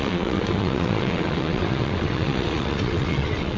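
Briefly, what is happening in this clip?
Armored vehicles driving close past.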